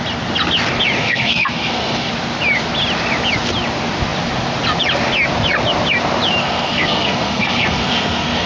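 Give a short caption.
A flock of young chickens cheeping and clucking: many short, high peeps scattered throughout, with a few louder low clucks.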